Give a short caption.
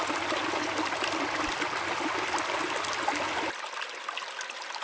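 Waterfall and stream water running steadily.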